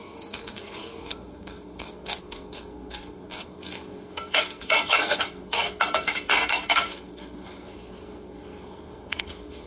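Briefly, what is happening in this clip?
A crumb crust mixture stirred with melted coconut oil in a plastic bowl.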